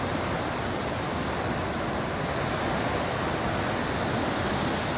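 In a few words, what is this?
ocean waves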